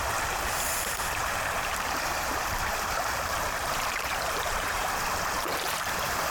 old part of river drava, melje - crossing the stream
Malečnik, Slovenia